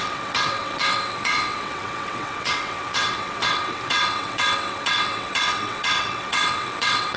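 Hand hammer striking a glowing wrought-iron axe head on an anvil, about two blows a second, the anvil ringing after each blow, with a brief pause about one and a half seconds in. The blows are blending a fresh forge weld of the high-carbon steel bit into the wrought-iron body.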